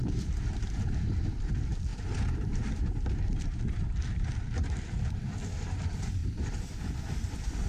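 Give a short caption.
Wind buffeting the camera's microphone: a loud, steady, low rumble with scattered small clicks.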